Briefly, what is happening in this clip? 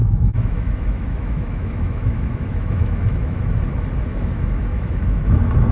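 Car interior driving noise: a steady low rumble of engine and tyres on the road, easing off in the last part as the car slows.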